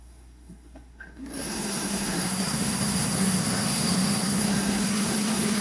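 Vintage Singer sewing machine starting up about one and a half seconds in and then running steadily at speed, a fast even run of needle strokes with a motor hum, as a long straight seam is sewn down a folded fabric strip. A few small clicks come before it starts.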